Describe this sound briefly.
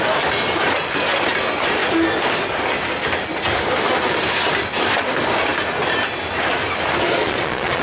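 Loaded covered hopper cars of a freight grain train rolling past close by: steady rolling noise from the wheels on the rails, with rapid clicking as they cross the rail joints.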